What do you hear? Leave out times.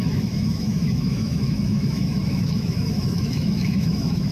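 Steady low drone of an airliner's cabin in flight, the jet engines and airflow heard from inside.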